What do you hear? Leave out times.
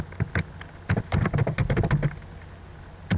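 Typing on a computer keyboard.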